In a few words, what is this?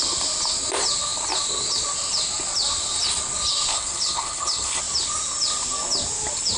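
chicken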